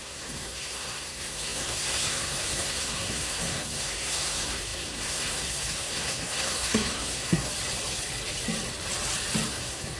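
Red berbere-and-tomato sauce sizzling in oil in a pot while a wooden spoon stirs it, with a few light knocks of the spoon against the pot in the second half.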